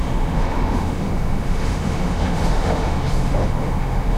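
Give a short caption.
Sewer inspection camera's push cable being pulled back through the pipe and onto its reel, a steady rumbling noise with a faint high whine running through it.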